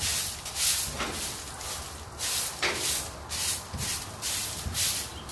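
Broom sweeping a dirt and mulch floor, a hissing scrape with each stroke at about two strokes a second.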